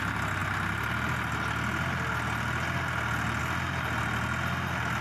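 Massey Ferguson 260 tractor's diesel engine idling steadily.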